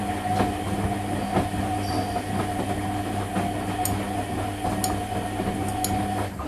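Bendix front-loading washing machine turning its drum of wet laundry during the wash: the motor hums steadily under irregular knocks and a few sharp clicks, then the drum stops about six seconds in.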